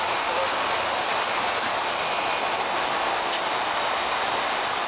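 Steady buzzing hiss of an air-conditioning unit running, with a couple of faint ticks.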